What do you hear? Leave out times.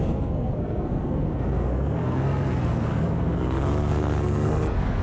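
Paramotor engine and propeller running steadily, with wind on the microphone.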